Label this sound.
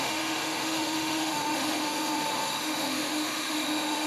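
wood lathe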